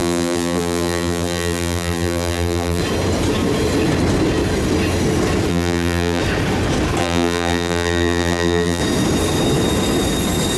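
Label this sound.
train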